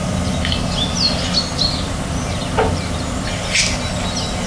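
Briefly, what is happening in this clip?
Silicone whisk stirring thick batter in a metal bowl: soft, irregular clicks and taps over a faint steady hum, with a few faint bird-like chirps behind.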